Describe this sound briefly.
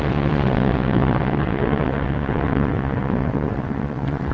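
Rain.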